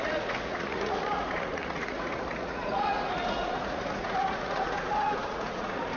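Kendo hall sound: drawn-out kiai shouts from fencers and scattered sharp clacks of bamboo shinai and footwork on the wooden floor, over a steady hubbub of the hall.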